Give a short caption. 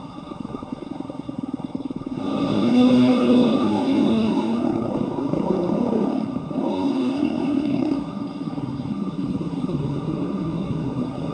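Dirt bike engine being ridden hard, revving up and down over and over as the throttle opens and closes.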